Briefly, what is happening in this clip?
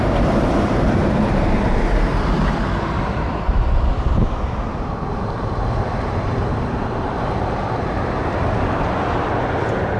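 Logging trucks and traffic passing on a highway.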